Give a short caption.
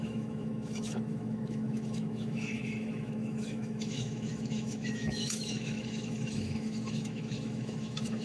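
Soft rustling and light scraping of a paper towel wiping a wet plastic stencil dry.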